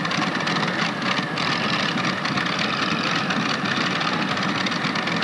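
Multi-engine modified pulling tractor idling after its run, its engines running steadily with a rough, even sound.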